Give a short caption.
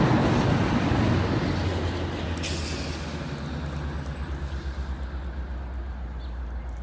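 Road traffic, likely a heavy vehicle passing.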